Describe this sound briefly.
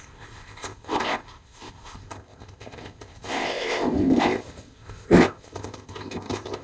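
Hands handling an electric shaver and its soft travel case.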